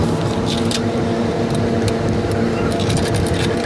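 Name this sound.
ladder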